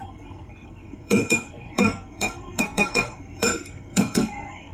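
Metal spoon clinking against a bowl of besan batter, about eleven quick, irregular strikes over some three seconds.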